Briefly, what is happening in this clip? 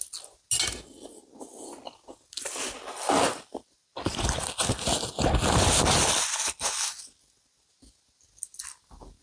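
A man chewing a bite of sausage, with small crunching clicks.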